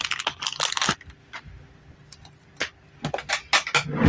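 Small clear plastic packaging bag rustling and crinkling as it is handled and opened, for about the first second. Then a few light clicks, and a short soft thump near the end.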